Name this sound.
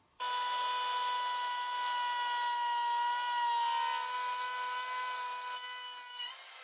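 router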